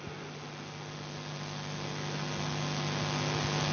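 Steady electrical hum with hiss from the microphone and sound system, slowly growing louder.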